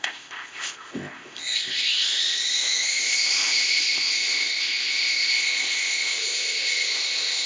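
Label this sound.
toy helicopter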